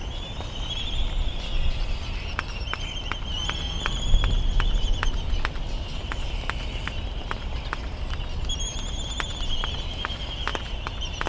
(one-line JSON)
{"title": "United States Minor Outlying Islands - Laysan albatross soundscape ...", "date": "2012-03-13 04:06:00", "description": "Laysan albatross soundscape ... Sand Island ... Midway Atoll ... laysan albatross calls and bill clapperings ... Bonin petrel calls ... open lavaliers ... background noise ... warm with a slight breeze ...", "latitude": "28.22", "longitude": "-177.38", "altitude": "9", "timezone": "Pacific/Midway"}